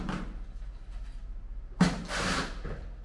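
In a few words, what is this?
rubble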